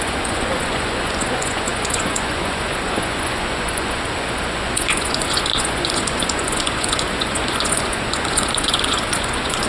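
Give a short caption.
Thin stream of tap water trickling into a ceramic bathroom sink, with small irregular ticks of drips and a cat lapping at the stream.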